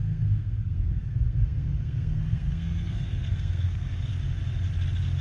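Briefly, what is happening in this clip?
Car pulling away from a standstill.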